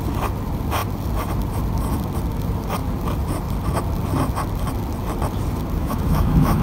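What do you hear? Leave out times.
Dip pen's metal nib scratching faintly across paper in short, separate strokes, inking hatching lines.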